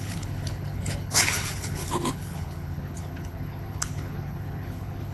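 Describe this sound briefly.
Thin plastic bag crinkling and rustling in several irregular bursts of handling, over a steady low hum.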